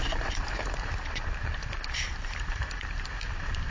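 Vehicle moving slowly over a rough gravel track: a low rumble with scattered knocks and clicks, the loudest just after the start.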